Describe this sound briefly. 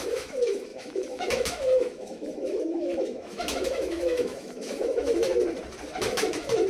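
Many domestic pigeons cooing at once in a continuous, overlapping chorus, with a few sharp taps now and then.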